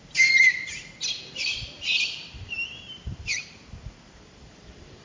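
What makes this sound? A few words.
monkey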